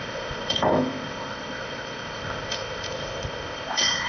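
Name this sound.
dishes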